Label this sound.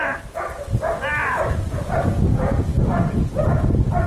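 puppy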